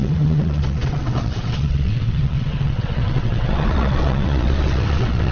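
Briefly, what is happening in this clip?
Suzuki Bandit 1200S inline-four motorcycle engine heard while riding.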